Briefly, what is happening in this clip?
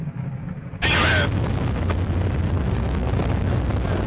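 Proton-M rocket climbing under its first-stage engines: a deep, steady rumble.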